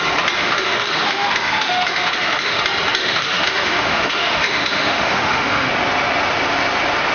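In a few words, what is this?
hammer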